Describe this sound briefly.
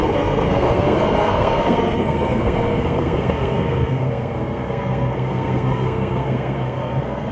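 The Detroit Diesel Series 60 diesel engine of a 2001 MCI D4000 coach bus, heard from inside the cabin while under way.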